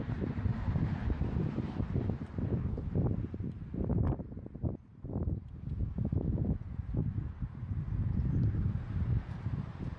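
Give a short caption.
Wind buffeting the microphone: a loud low rumble that swells and drops with the gusts.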